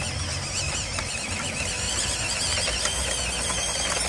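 WPL B-16 6x6 RC truck's electric motor and gear drive whining as it drives across grass, the high pitch wavering up and down.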